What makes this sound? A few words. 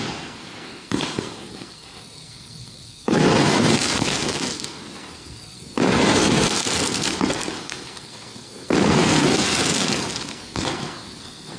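firework cake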